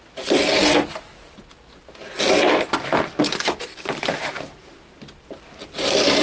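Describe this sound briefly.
Stainless steel blade of a Coast DX340 folding knife slicing through corrugated cardboard in three long, dry scraping strokes with short pauses between them.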